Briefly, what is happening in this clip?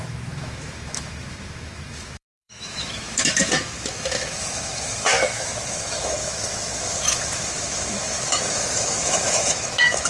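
A metal ladle stirring goat intestine and bottle gourd curry in a metal pot, with sharp clinks and scrapes of the ladle against the pot over a steady hiss from the bubbling curry.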